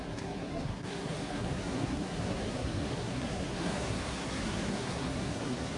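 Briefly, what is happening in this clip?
Steady rush of choppy, wind-driven surf breaking and washing in, with wind noise on the microphone.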